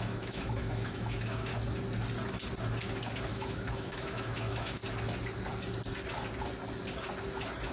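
Light rain falling, with scattered raindrops pattering and ticking irregularly and a few sharper drops standing out, over a steady low hum.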